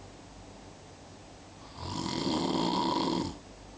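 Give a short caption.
A sleeper snoring steadily.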